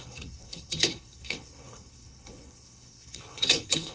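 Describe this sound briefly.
Irregular light clicks and scrapes of a small hand tool working on a copper water pipe at the main shut-off valve.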